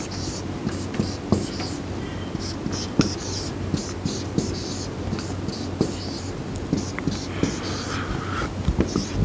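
Marker pen drawing on a whiteboard: faint, short, scratchy strokes, a few each second, as small boxes are outlined, with occasional light taps of the tip on the board.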